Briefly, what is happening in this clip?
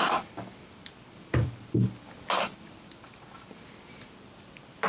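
Scattered clicks and knocks, about seven, some in quick pairs: small parts and wiring being handled while hooking up an intercom's power supply.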